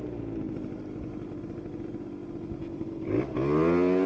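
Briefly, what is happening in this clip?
Aprilia SR 125 two-stroke scooter engine with a 172 cc Malossi kit, running on an old worn drive belt that slips.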